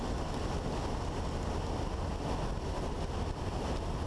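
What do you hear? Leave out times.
Heavy wind buffeting on the microphone of a motorcycle-mounted camera at riding speed, over the steady running of the motorcycle's engine and tyres on a dirt road.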